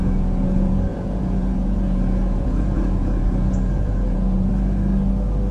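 Dirt bike engine running at a fairly steady pitch, with a brief dip and a change in its low note about half a second in.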